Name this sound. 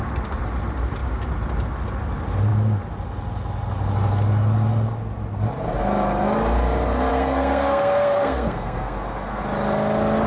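car engine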